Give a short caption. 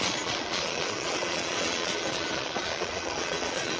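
Freight train cars rolling past close by: a continuous rumble with the wheels clattering over the rails, swelling and easing as each car goes by. The cars are lumber-loaded flatcars and boxcars of a BNSF mixed freight.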